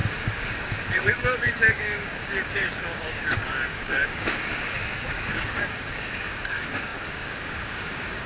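Steady rush of river rapids around an inflatable raft, with wind on the microphone. Faint voices in the first half.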